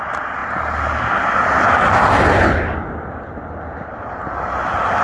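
Two pickup trucks driving past close by, one after the other: each is a swelling rush of tyre and engine noise. The first peaks and fades about two seconds in, and the second builds toward the end.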